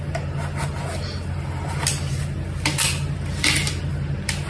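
Knife cutting lengthwise through a whole watermelon: a few short crackles and cracks as the blade goes through the rind and the melon splits, over a steady low hum.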